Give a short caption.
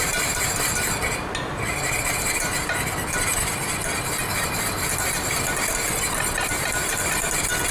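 Wire whisk beating béarnaise sauce in a stainless steel saucepan: a rapid, continuous scraping and ticking of the whisk wires against the pan as clarified butter is ladled in off the heat to emulsify the sauce.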